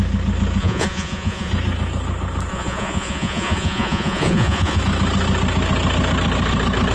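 Audi allroad's swapped-in 2.0 TDI four-cylinder diesel idling with a steady, even clacking, louder toward the end. Two short clunks cut across it, the louder about four seconds in, as the car door is opened and shut.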